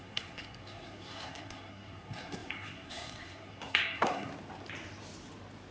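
Pool shot: the cue tip strikes the cue ball, and a louder click of ball hitting ball follows about a third of a second later. A few fainter ball clicks come earlier, over a steady low hum.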